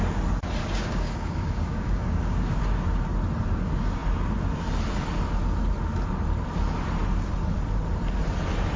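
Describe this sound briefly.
Road noise inside a moving car's cabin: a steady low rumble of tyres and engine, with the brief whoosh of oncoming vehicles passing a few times.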